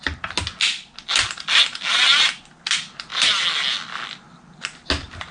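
Handling noise from a cordless screwdriver and the plastic chassis of an RC truck while its screws are tightened: scattered clicks and knocks, with short scratchy rasps about one and a half seconds in and again about three seconds in.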